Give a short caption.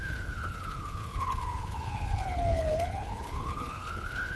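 A siren wailing in slow rises and falls.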